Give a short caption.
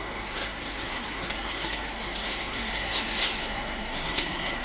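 JR East 701 series electric train running, heard from inside the car: a steady rumble and hiss with scattered clicks.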